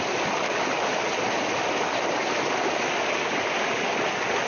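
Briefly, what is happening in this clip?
A shallow rocky stream rushing and splashing over boulders in a small cascade, a steady rush of water.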